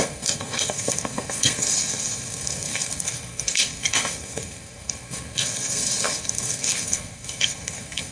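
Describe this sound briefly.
Plastic cling wrap crinkling and crackling as it is pressed and smoothed by hand over wet paint, with scattered sharp clicks and snaps.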